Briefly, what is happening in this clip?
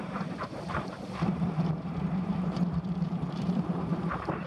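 Wind buffeting the microphone of a handlebar-mounted camera on a moving road bicycle, a steady rushing with a low hum underneath.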